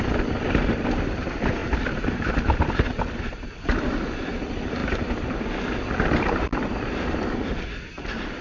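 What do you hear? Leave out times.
Intense M16 downhill mountain bike riding fast down a dirt trail: tyres rolling over dirt and roots, the bike rattling, with a few sharp knocks from bumps. Wind rushes across the GoPro's microphone throughout.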